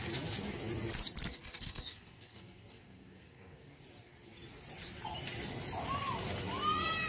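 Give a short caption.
Caged mantenan gunung, a minivet, singing.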